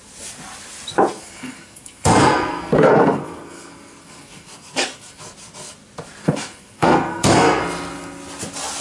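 Hard knocks on a pine board frame lying on a workbench as the boards are shifted and tapped with a claw hammer. Two loud pairs of knocks come about two and a half seconds in and about seven and a half seconds in, each with a short ringing decay, and lighter knocks and scrapes fall between.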